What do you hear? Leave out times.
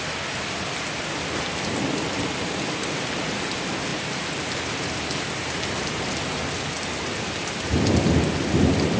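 Heavy rain falling steadily.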